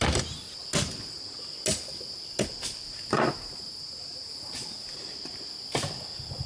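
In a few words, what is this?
hand tool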